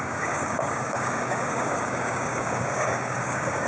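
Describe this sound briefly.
1988 Suzuki Samurai's four-cylinder engine rock crawling.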